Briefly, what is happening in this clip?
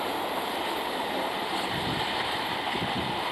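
Suburban electric multiple-unit (EMU) local train approaching along the track, a steady rumble of its wheels on the rails.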